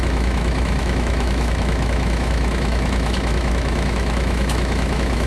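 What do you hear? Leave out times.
Mercedes-Benz O 405 G articulated bus's six-cylinder diesel engine idling steadily.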